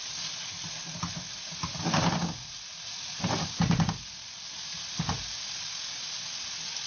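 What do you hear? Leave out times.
Chicken livers and peppers sizzling as they fry in oil and ghee, stirred with a wooden spoon, with a few loud knocks.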